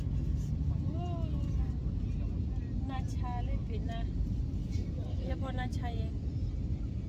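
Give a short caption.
Steady low rumble of an airliner cabin in flight, with a young child's voice calling and babbling over it in short rising-and-falling bursts.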